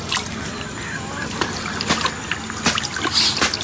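Lake water sloshing and dripping around a person wading in it, with a few sharp drips. A louder splash and slosh comes about three and a half seconds in.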